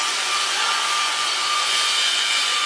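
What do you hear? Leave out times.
Steady machine noise: an even rush of air with several high, steady whining tones over it, holding the same level throughout.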